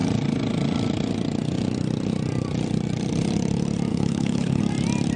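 Vehicle engine running steadily with an even low hum.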